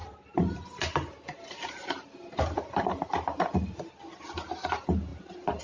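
Silicone spatula scraping and stirring thick, freshly ground rice batter in a stainless steel vessel: irregular wet scrapes and soft knocks against the metal.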